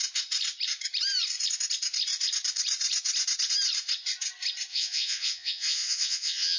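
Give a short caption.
A lure recording of small songbirds used for trapping small birds.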